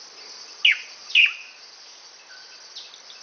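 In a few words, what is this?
manakin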